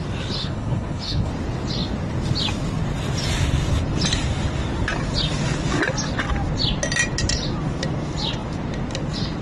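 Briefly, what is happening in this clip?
Sparse clinks and knocks of utensils on a metal cooking pot.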